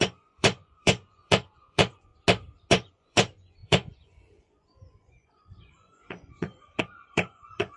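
Repeated hammer blows on a fossil-bearing rock to crack it open, about two sharp strikes a second. They stop about halfway through, then resume as quicker, lighter taps.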